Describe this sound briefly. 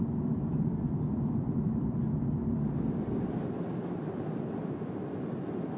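Airliner cabin noise at a window seat of an Airbus A330-300 in flight: the steady rumble of the engines and rush of air while climbing out.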